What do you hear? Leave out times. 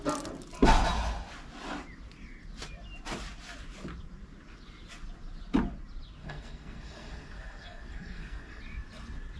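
Scattered sharp clicks, knocks and scrapes of a mason's trowel and blocks on the top course of a limestone block wall, with brief voices in the background.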